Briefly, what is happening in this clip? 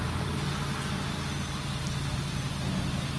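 Steady low mechanical hum over an even background noise.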